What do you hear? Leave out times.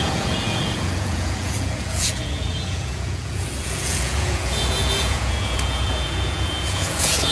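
Steady low rumble of background road traffic, with faint high-pitched tones coming and going.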